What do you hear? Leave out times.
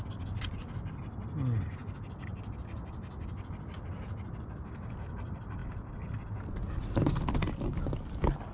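A dog panting steadily. A couple of short falling vocal sounds and scattered clicks come through.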